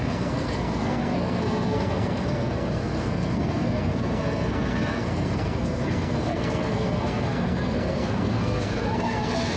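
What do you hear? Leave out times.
Fairground ambience: a steady low machine hum from the rides runs under the scattered chatter and calls of a crowd.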